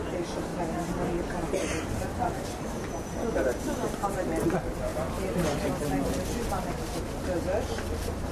bratislava, market at zilinska street - market atmosphere II
3 September 2010, 10:19